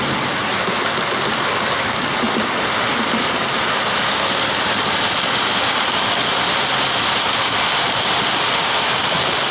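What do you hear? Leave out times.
OO-scale model trains, an InterCity 125 HST set among them, running on the layout's track: a steady rushing hiss and rumble of wheels on rails and model motors, with a faint steady high whine over it.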